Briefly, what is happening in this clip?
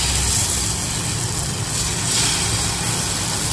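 Beaten egg with chopped vegetables sizzling as it is poured onto a hot, oiled non-stick pan.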